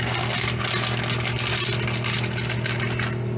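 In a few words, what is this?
cheese rustling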